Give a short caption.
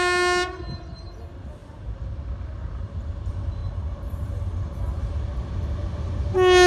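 Indian Railways WAG-9 electric freight locomotive sounding its horn.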